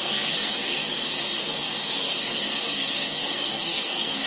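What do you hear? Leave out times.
Hot air rework station blowing a steady hiss over a small chip on a laptop motherboard, reflowing the solder to fit a replacement regulator chip.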